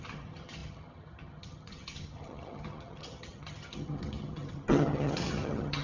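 Office chair parts handled during assembly: the plastic wrap on the chair backrest rustling, with scattered small taps and clicks. About four and a half seconds in comes a sudden louder clatter and rustle that lasts about a second and a half.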